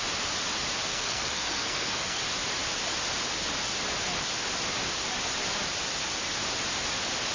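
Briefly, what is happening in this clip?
Loud, steady hiss of static, like white noise, brightest in the high frequencies and unchanging throughout.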